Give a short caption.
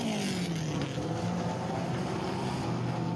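Several dirt-track race cars running laps together, their engines revving up along the straights and dropping off into the turns, over and over.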